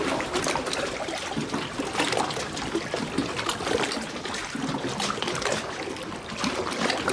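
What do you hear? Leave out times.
Lake water lapping against shoreline rocks: a continuous run of small, irregular splashes.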